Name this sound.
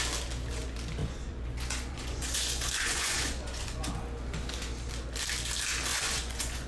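foil wrapper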